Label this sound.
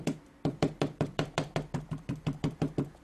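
ink pad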